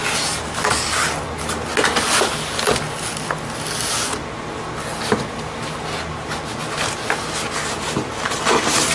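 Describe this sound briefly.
Cardboard mailing box being opened by hand and cardboard mailers pulled out and set down: irregular scrapes, rustles and taps of cardboard and paper, some sharper than others.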